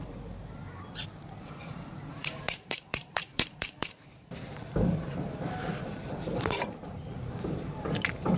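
A small hammer tapping metal on the saw's rusted steel shaft and spring assembly. It gives about eight quick metallic clinks at roughly five a second, then a single sharp tap about four seconds later and a few more near the end.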